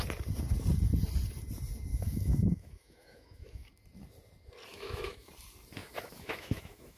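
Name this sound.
footsteps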